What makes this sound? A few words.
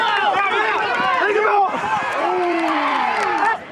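crowd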